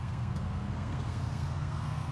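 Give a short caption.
Steady low hum of an idling motor vehicle engine, with faint outdoor background noise.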